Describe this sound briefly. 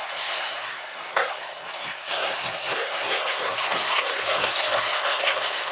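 Gram-flour and yogurt batter for kadhi being stirred in a metal pot. It makes a continuous wet swishing.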